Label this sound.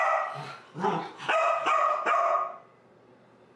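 dog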